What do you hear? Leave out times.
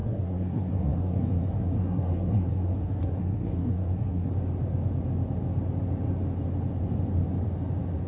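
Scania R500 truck heard from inside the cab while cruising on a motorway: a steady low engine hum with road and tyre noise.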